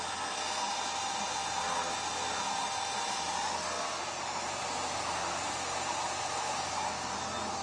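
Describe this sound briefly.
X2 mini mill, converted to CNC with a modified treadmill-motor spindle turning at about 5,000 rpm, milling a metal part with an end mill under flood coolant: a steady, high drill-like whine of spindle and cutter.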